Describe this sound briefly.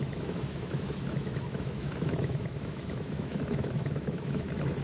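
Steady rumble of a bicycle riding along a gravel path: tyres rolling over the loose surface, with wind buffeting a handlebar-mounted microphone.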